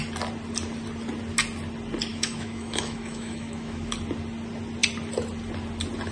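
Mouth sounds of people eating crisp green mango slices in chili sauce: irregular sharp crunching clicks from chewing, with a steady low hum underneath.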